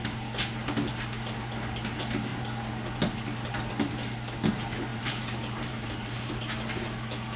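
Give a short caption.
A cat pawing at the screw-on lid of a plastic water dispenser jug.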